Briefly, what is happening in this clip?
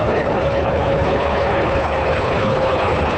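Range Rover climbing a muddy, snowy slope, its engine working under load.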